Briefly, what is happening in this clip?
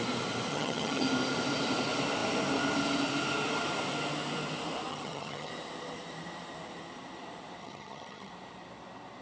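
Thameslink Class 700 Desiro City electric multiple unit running past the platform: steady wheel-on-rail rumble with several steady high whining tones. It grows louder.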